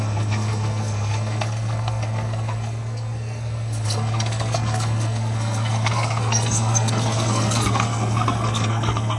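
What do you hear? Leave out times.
Heavy diesel earthmoving machine engine running under load.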